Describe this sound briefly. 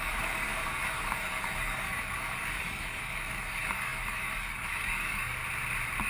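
Motorcycle on the move, heard from the bike: a steady rush of wind and road noise with the engine running underneath.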